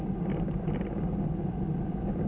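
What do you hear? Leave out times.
Steady low drone of a car cruising at an even speed, heard from inside the cabin: engine and road rumble, with a few faint ticks now and then.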